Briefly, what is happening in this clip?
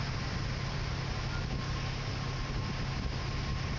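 Ferry's engine running with a steady low drone under a loud, even rush of water and broken lake ice sliding along the hull as the boat pushes through the ice.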